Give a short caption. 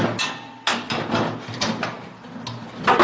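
Irregular knocks and clatter of hard parts being handled and set down, a few strikes ringing briefly.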